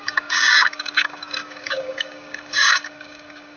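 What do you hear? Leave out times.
A screw being driven by hand with a screwdriver into the wooden cabinet side to fix a concealed hinge's mounting plate: a few short rasping turns with sharp clicks.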